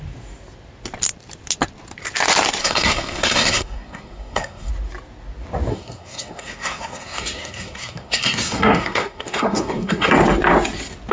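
Paper and thin card rustling and crinkling in irregular bursts as album inclusions (photocards, a photo print, a folded paper poster) are handled and a poster is unfolded, with a few sharp clicks and taps about a second in.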